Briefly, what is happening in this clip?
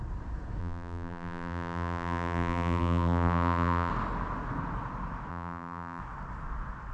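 A vehicle passing by out of sight.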